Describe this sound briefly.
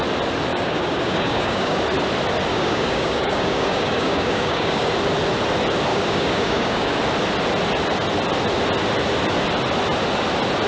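Steady rush of airflow and propeller noise picked up by a camera riding on an electric RC Spitfire model in flight, with a faint, steady motor hum under it.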